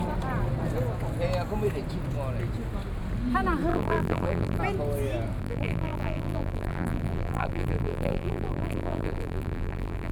碧湖公園, Taipei City - walking in the Park
walking in the Park, Aircraft flying through, Many people are walking and jogging
Neihu District, Taipei City, Taiwan, 5 May 2014